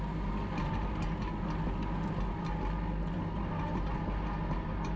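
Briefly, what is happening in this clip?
Kubota L2501 tractor's three-cylinder diesel engine running steadily under load, pulling a Landpride disc harrow whose steel discs cut and scrape through dry, grassy ground.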